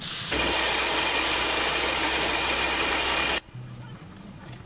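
Vertical milling machine taking a finishing cut on an aluminium workpiece: the cutter's hiss mixed with the spray of a coolant mist, over a steady low machine hum. It starts about half a second in and cuts off abruptly after about three seconds.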